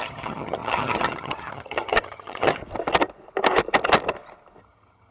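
Leaves and branches rustling, with sharp snapping of twigs, as someone pushes through dense undergrowth close to the microphone. It dies away about four and a half seconds in.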